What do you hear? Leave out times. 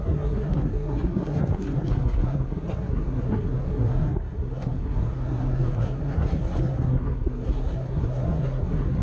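Polaris RZR side-by-side cruising on a gravel road: its engine drone holds one steady pitch that slowly sinks.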